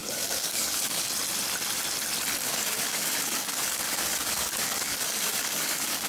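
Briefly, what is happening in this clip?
Onions and curry leaves frying in hot oil in a pan: a steady crackling sizzle.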